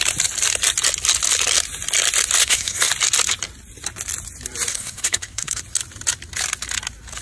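Plastic packaging crinkling and rustling in the hands, an irregular crackle that is loudest for a stretch about one and a half to three seconds in.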